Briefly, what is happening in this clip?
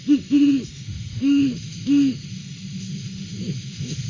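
Great horned owl hooting.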